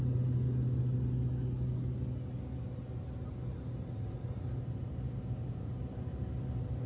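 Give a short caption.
Cessna Caravan's Pratt & Whitney PT6A turboprop and propeller droning steadily in flight, heard from inside the cabin.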